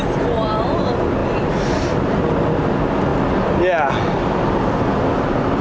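Steady drone of a semi truck's engine and tyre noise, heard from the cab while it cruises along the highway.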